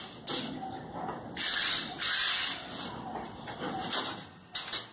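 Rustling and a few light knocks from handling a long bamboo fishing pole and a cloth. The loudest rustle comes about two seconds in.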